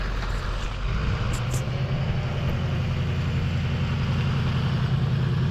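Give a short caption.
Pickup truck driving on a gravel road, towing an empty flatbed trailer: a steady engine drone under loud tyre and road noise.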